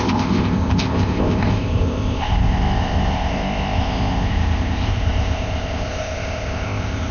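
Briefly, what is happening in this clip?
Tracked excavator's diesel engine running steadily under load while it digs and swings, a constant low hum.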